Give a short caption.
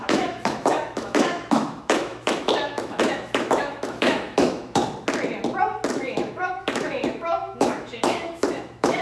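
Tap shoes striking a hard studio floor in quick, rhythmic runs of taps as a tap routine is danced.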